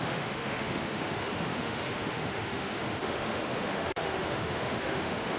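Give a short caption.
Steady loud din of a fish-processing line: conveyor machinery running and wash water splashing over the belts.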